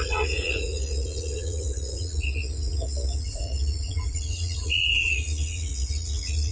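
Steady outdoor background noise: a low rumble under an even high hiss, with a few short faint chirps, one louder about five seconds in.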